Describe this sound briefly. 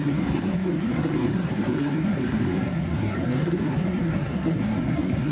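Steady cabin noise inside a Boeing 777-200ER airliner in flight: the deep rush of airflow and its Rolls-Royce Trent 895 engines, with a faint steady whine above it.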